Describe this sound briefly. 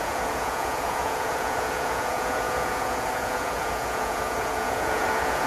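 Inside a Meitetsu express train running at speed.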